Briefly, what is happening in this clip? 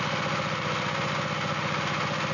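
Small stationary engine running steadily just above idle with its governor off, belt-driving an alternator under load.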